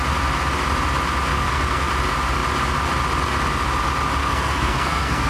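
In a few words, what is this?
car engine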